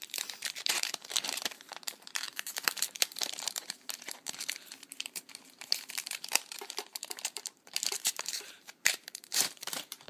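Foil wrapper of a Pokémon booster pack crinkling and tearing open in the hands: a dense run of irregular crackles.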